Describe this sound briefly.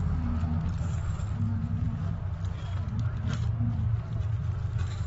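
Mylar foil balloons rustling and crinkling as they are unfolded and handled, with a couple of sharper crackles, over a steady low rumble.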